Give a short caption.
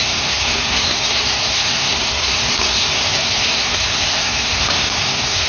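Streaky bacon sizzling steadily on a hot griddle pan.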